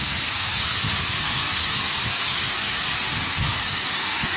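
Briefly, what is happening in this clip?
Steady loud hiss of an automatic touchless truck and bus wash gantry spraying high-pressure water from its nozzles.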